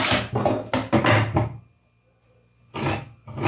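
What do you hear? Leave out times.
A pallet slat being marked with a pencil and handled on a wooden workbench: irregular bursts of scratching and rubbing.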